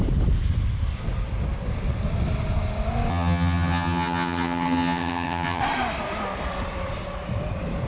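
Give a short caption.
Electric RC speedboat on 12S batteries running out on the water.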